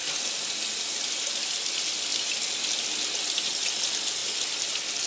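Hot water running steadily from a tap into a stainless steel sink, splashing over a paper-covered copper circuit board held under the stream to soak the toner-transfer paper loose.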